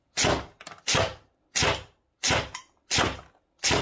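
Double Eagle M920A airsoft electric gun firing single shots in semi-auto, six sharp shots about 0.7 seconds apart, each followed by a faint tick.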